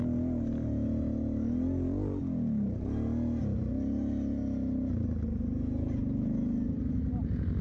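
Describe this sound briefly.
Kawasaki KFX sport quad's engine running under way, its pitch rising and falling over and over as the throttle is opened and closed.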